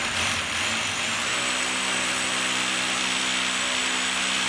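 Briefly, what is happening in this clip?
Corded electric drill with a side handle boring into a wall, running in three long bursts; each time the trigger is released the motor winds down with a falling whine.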